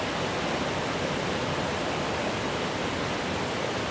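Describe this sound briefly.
Steady rushing of a large waterfall, Kurokuma Falls with its 85 m drop, as an even hiss with no separate events.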